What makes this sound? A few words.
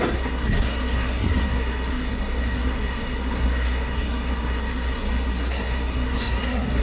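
vehicle engine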